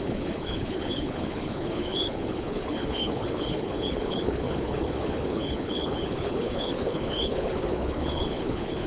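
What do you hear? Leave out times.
Crickets or similar night insects chirping steadily, several overlapping rhythmic trills at different pitches, over a low, even background noise.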